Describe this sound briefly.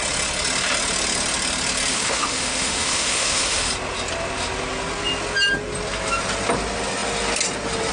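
Komatsu D31PX crawler bulldozer's diesel engine running, its pitch rising and falling as it drives.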